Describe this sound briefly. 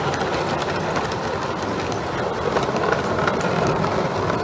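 7mm-scale model trains running along the layout track: a steady rolling noise of wheels on rail, with many small clicks.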